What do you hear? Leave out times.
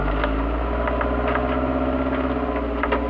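Kia Sportage 4x4 engine running steadily under load, heard from inside its cabin, as it crawls up a snowy off-road track. A few sharp clicks and knocks cut through the engine sound.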